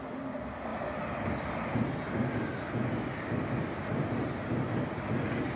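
Nine-car LNER Azuma (Hitachi Class 800-series) high-speed train passing through a station without stopping. It swells quickly into a steady loud rush of wheels on rail, with a regular low beat from the wheels underneath.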